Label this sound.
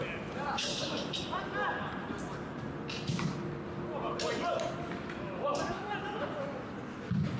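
football kick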